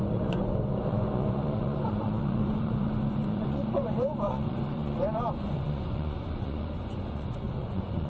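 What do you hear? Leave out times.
Mercedes-AMG C63's V8 heard from inside the cabin under hard track driving.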